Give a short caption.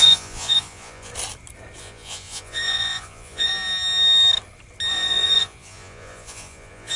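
Minelab Equinox 800 metal detector giving target tones as the coil passes over a buried target.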